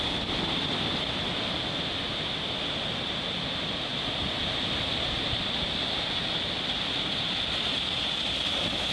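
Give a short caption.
Heavy typhoon swell breaking and washing in whitewater over a rocky jetty: a steady, unbroken rush of surf. A constant high hiss runs through it.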